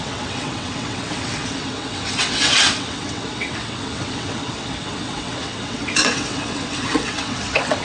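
Metal spoon clinking against a steel pot of boiling water and soaked basmati rice: two sharp clinks about two and a half and five and a half seconds in, then lighter taps as the rice is stirred, over a steady low background noise.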